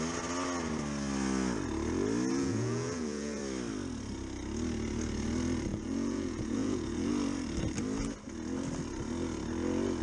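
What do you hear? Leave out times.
Off-road dirt bike engine running under load, its pitch rising and falling with the throttle.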